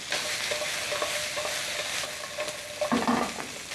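Chicken and vegetables sizzling as they are stir-fried in a hot wok, stirred with a wooden spatula, with a louder clatter about three seconds in.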